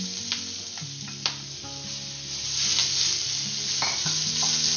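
Fresh drumstick (moringa) leaves sizzling in hot oil in a frying pan as they are stirred with a wooden spatula, with a few sharp clicks of the spatula against the pan. The sizzle grows louder about halfway through.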